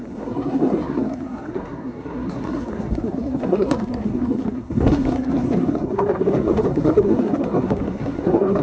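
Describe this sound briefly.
E-mountain bike riding fast down a dirt trail.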